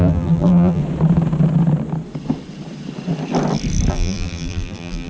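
Water splashing and sloshing against the side of a kayak as a hand works in the lake, with a few knocks on the hull. About halfway through it quietens to lapping water, with a faint steady high-pitched whine.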